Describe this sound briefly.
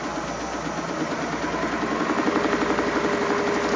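Wood lathe motor running steadily with a spinning wood vessel, a cloth rubbing wax finish onto the turning wood.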